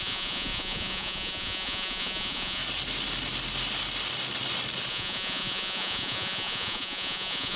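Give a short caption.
Heavy rain and strong wind on a moving car, heard from inside: a steady dense rush of rain, wind and tyre spray on a wet highway with engine and road rumble.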